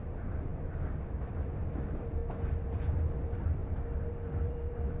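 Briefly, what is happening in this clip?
Tokyo Monorail train running at speed, heard from inside the car: a steady low rumble of its rubber tyres rolling on the concrete guideway beam.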